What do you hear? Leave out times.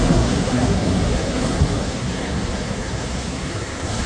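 Ocean waves washing onto a beach, with wind rumbling on the microphone.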